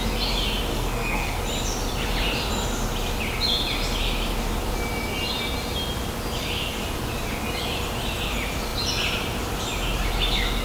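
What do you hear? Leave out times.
A faint chorus of small birds chirping and singing.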